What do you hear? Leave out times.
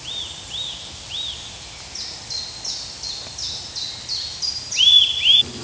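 A woodland songbird singing: short whistled notes repeated in quick series.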